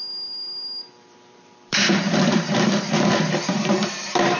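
KIBO educational robot beeps once, a steady high tone lasting about a second. After a short pause a single hand clap sets off its motors, and the robot shakes and drives on the wooden table with a rattling whir. A sharp knock near the end is the loudest sound.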